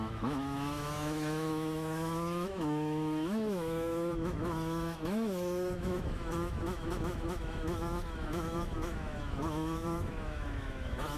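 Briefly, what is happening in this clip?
KTM 125 EXC two-stroke single-cylinder engine revving hard under way. The pitch climbs through each gear and drops at every shift.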